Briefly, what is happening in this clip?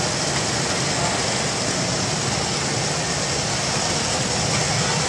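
Several Harley-Davidson police motorcycles with V-twin engines running steadily as they ride slowly past in a line, the engines blending into one continuous sound.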